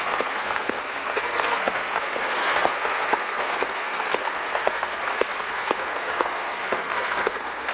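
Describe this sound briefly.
Audience applauding.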